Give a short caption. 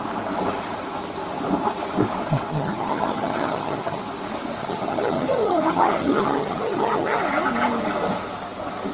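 Indistinct voices of people talking some way off, over a steady background hiss, with no clear sound from the swimming beaver.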